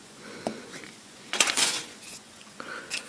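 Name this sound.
foil wrapper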